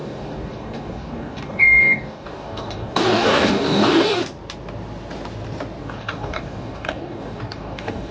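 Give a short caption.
Catamaran's twin diesel engines being started at the helm.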